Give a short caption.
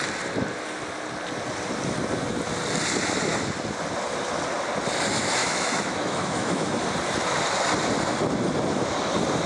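Freight train crossing a steel girder railway bridge.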